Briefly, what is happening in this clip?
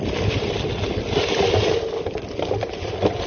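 Specialized Turbo Levo electric mountain bike riding dry singletrack: a steady hum from the mid-drive motor over the rolling noise of tyres on dirt and dry leaves, with occasional knocks from the bike over bumps.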